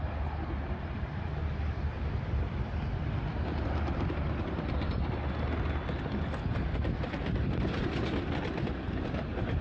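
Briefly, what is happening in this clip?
3-foot gauge steam train with its open passenger cars rolling by on the rails.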